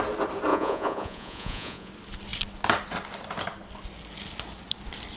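Chalk writing on a blackboard: short scratching strokes and several sharp taps of the chalk against the board.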